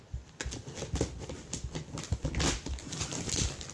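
Irregular rustling, crinkling and knocks from a parcel's packaging being handled and opened, with a couple of louder rustles near the end.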